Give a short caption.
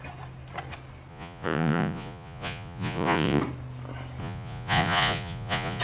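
Irregular clicks, snaps and clinks of a screwdriver and pliers prying at and breaking parts off a CRT TV's circuit board.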